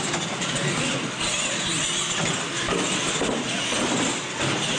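Radio-controlled monster trucks racing, their motors whining high and rising and falling with the throttle, with several sharp knocks as the trucks hit and come down off the ramps.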